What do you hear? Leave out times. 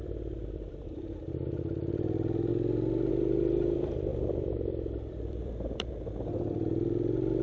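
Honda NC700 motorcycle's parallel-twin engine running at low speed on a dirt track, its pitch rising and falling several times as the throttle is opened and eased off.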